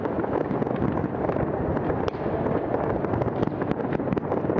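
Aerial firework shells bursting in a dense, continuous barrage: an unbroken din of bangs with many sharp crackles and pops throughout.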